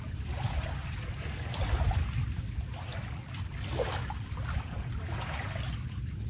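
Wind buffeting the microphone in an uneven low rumble, over small waves lapping and splashing in shallow lake water.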